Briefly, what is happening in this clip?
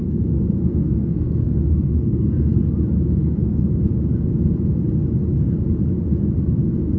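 Cabin noise inside a Boeing 737-800 climbing out after takeoff: the CFM56-7B engines and airflow make a steady low rumble.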